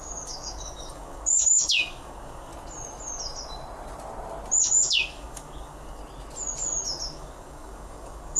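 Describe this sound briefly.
Small garden songbirds calling.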